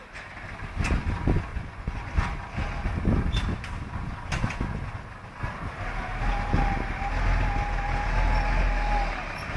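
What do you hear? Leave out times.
Fire engines' diesel engines starting up and running in the fire station, with knocks of doors and equipment and a thin steady whine over the engine noise.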